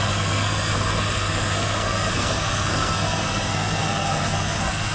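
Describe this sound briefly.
John Deere 8100 tractor's six-cylinder diesel engine running steadily under working load while pulling a wide offset disc harrow through tilled soil.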